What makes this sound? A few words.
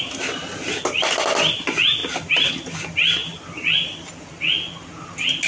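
bird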